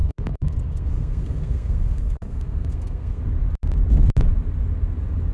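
Inside a moving car, a steady low rumble from the engine and tyres on the road swells briefly a little past halfway. The sound cuts out completely for a few split-second gaps.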